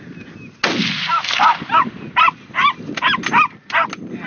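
A single rifle shot about a second in, with an echoing tail, followed by hunting dogs barking in a rapid run of barks.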